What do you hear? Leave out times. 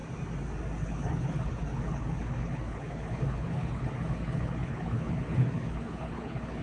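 Steady engine and road rumble of a moving vehicle, heard from inside the cabin while it drives along the highway.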